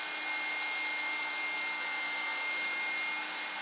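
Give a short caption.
Electric knife running steadily, its reciprocating blades sawing slowly through a thick foam case insert, with a thin high whine over the motor noise.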